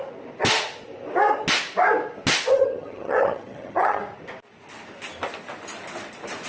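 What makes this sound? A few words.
knocks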